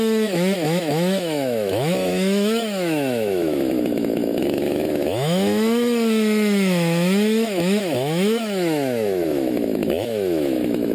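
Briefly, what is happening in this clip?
Stihl MS200T top-handle two-stroke chainsaw running and cutting maple limbs, its engine pitch rising and falling over and over as the throttle is worked and the chain bites into the wood.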